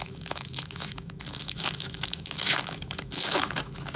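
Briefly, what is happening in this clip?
A foil trading-card pack being torn open by hand.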